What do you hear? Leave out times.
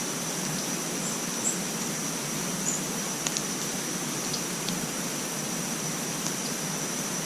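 Steady high-pitched insect drone, with scattered faint short ticks and chirps over a low, even background hiss.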